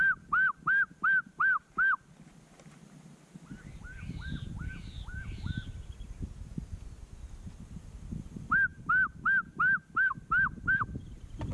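A bird calling in loud, rapid runs of about seven ringing arched notes, roughly three a second: one run at the start and another near the end, with a softer run of similar calls in between.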